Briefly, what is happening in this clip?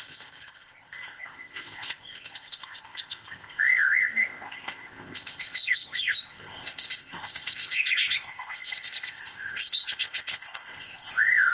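White-rumped shama (murai batu) singing in quick-fire phrases: fast rattling 'kretekan' strokes alternating with whistled, warbling notes that glide up and down. The rattle is the agitated call used to provoke other shamas into singing.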